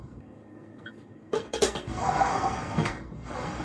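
Knocks and a scraping slide as a stainless slow cooker is pushed across a wooden tabletop, starting about one and a half seconds in.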